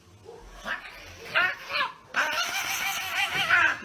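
A pet animal's vocal calls: a few short cries about a second in, then a run of rapidly wavering cries through the second half, loudest near the end.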